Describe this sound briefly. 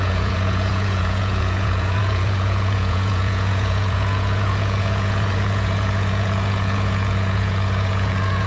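Farm tractor engine idling steadily while hitched to the pulling sled before a pull.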